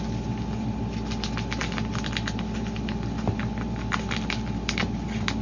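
Small paper packets of grated cheese being torn open and handled: faint, scattered crinkles and light ticks, over a steady low hum.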